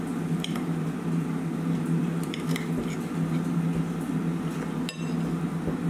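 Metal knife and fork clinking and scraping on a ceramic plate while cutting a pancake: a few light clicks, with a sharper click about four and a half seconds in, over a steady low hum.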